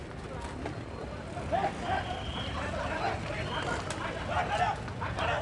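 Voices shouting in short, raised calls over a steady low street rumble, starting about one and a half seconds in.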